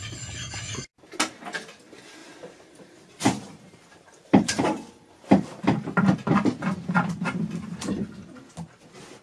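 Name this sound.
scraping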